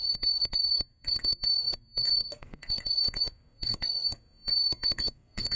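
Morse code sent on a straight key: a high-pitched beep keyed on and off in short and long pulses, each with a sharp click as the key closes.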